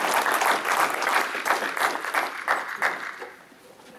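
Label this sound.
crowd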